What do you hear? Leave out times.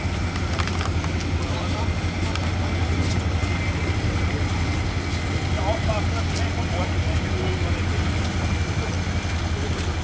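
Engine of a grey military patrol boat running steadily at close range, a low hum, with people's voices talking over it.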